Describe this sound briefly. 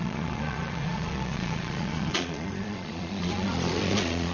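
A motor vehicle engine running close by, low and steady.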